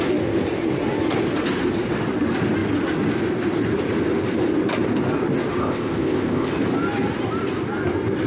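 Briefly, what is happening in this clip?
Bumper cars running on the ride's metal floor: a steady rolling rumble throughout, with a few sharp knocks.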